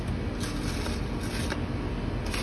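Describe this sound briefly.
Masking tape being peeled and crumpled off an AN hose fitting.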